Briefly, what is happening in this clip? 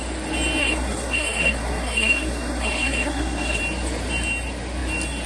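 Heavy diesel engines of an asphalt paver and a dump truck running steadily.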